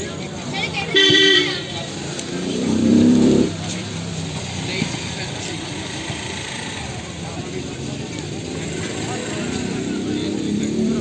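Outdoor background of voices calling across a football field, with a vehicle horn tooting briefly about one and a half seconds in and road traffic going by.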